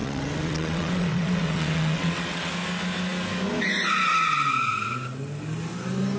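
Car engine held at steady revs, then a high tire squeal of just over a second about four seconds in as the car launches from the start line, followed by the engine rising in pitch as it accelerates away.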